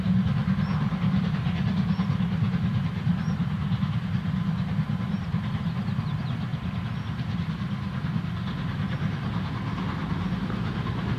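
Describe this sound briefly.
Steam-hauled passenger train running along the line.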